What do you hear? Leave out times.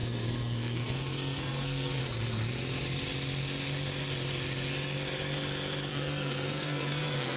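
A John Deere hot farm class pulling tractor's diesel engine at full throttle, pulling a weight-transfer sled.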